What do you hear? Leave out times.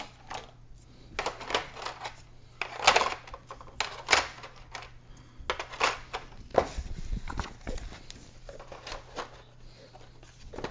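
Hard plastic miniature sprues being handled and set down on a tabletop: irregular clicks, rattles and clatter, over a steady low hum.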